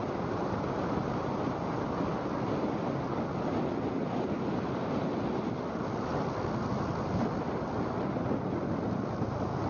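Steady wind rush buffeting the microphone of a camera travelling along a paved road on an open vehicle, mixed with the vehicle's running noise.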